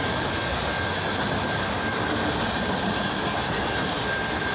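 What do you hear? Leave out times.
Freight train cars rolling past at a grade crossing: a loud, steady rumble of steel wheels on the rails, with a steady high-pitched tone running through it.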